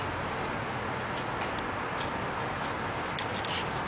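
Steady hiss with a few faint, scattered clicks, and a small cluster of them near the end.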